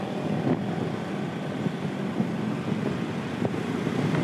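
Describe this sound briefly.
Motorbike riding through traffic: the bike's engine running, with road and wind noise on the microphone and the sound of surrounding vehicles, unsteady in level.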